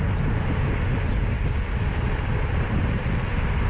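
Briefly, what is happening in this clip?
Wind buffeting the microphone of a camera moving along a road, a steady, rumbling rush of noise with no engine or voice standing out.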